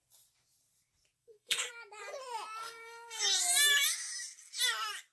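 Young baby cooing and laughing: a few drawn-out, high-pitched, gliding squeals starting about one and a half seconds in, with another just before the end.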